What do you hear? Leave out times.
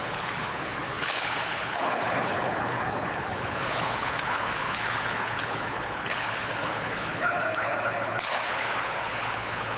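Ice hockey on an indoor rink: skate blades scraping and carving the ice, with sharp clacks of sticks and puck throughout, over a steady low hum.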